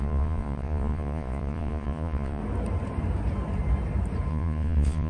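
A steady low rumble, with a faint click about four and a half seconds in.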